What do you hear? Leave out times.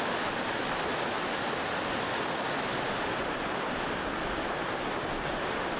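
Shallow river rapids rushing over rocks: a steady, even roar of white water.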